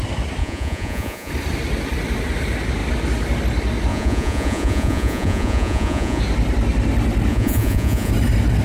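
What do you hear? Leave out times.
Class 56 diesel locomotive with a Ruston-Paxman sixteen-cylinder engine hauling a heavy rail crane past.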